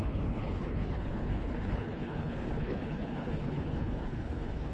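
Diesel bus engine running at low revs: a steady low rumble with a faint hum above it.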